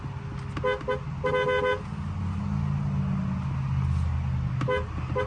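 2022 Dodge Challenger R/T Scat Pack Widebody's two-tone horn sounded in quick taps from the steering-wheel pad: two short toots about half a second in, a longer blast of about half a second, then two more short toots near the end. A low steady hum runs underneath.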